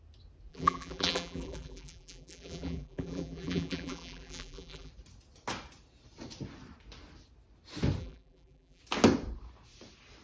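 Cardboard boxes and plastic-wrapped parts being handled while unpacking: irregular rustling and scraping with a few sharper knocks, the loudest about a second in and again near nine and a half seconds in.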